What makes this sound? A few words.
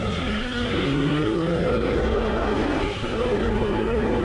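motorcycle engine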